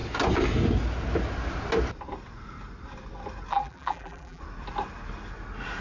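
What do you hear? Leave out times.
Knocks, clatter and rustling of objects being handled inside a van.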